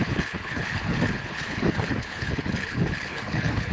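Wind buffeting the microphone of a camera on a track bike moving at about 20 mph, heard as irregular low gusty rumbles. A steady high-pitched hum runs underneath.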